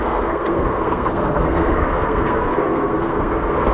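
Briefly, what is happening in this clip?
Fat-tire electric bike rolling downhill over a rough dirt road: a steady rumble from its 26 x 4-inch tires, with rattles and sharp clicks as the bike jolts over the bumps.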